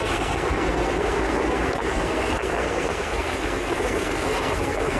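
Steady road and engine noise of a moving car, a low rumble with an even hiss above it.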